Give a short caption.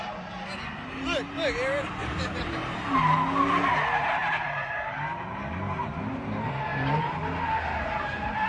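A Ford Mustang's engine revving up and down while its rear tyres squeal in sustained, wavering screeches as it spins donuts.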